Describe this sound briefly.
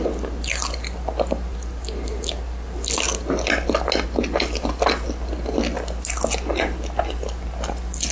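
Close-miked chewing of a soft, cream-filled blueberry yogurt roll cake, starting with a bite: wet, sticky mouth sounds with many short clicks, over a steady low hum.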